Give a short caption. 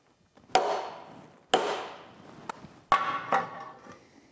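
Light clicks of steel being handled.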